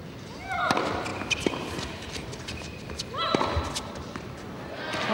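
A tennis rally in an indoor arena: sharp knocks of the ball on racket strings and court, with two short cries, then crowd applause starting near the end as the point is won.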